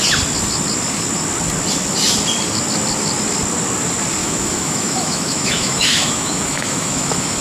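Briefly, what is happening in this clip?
A steady, high-pitched insect trill, cricket-like, runs throughout.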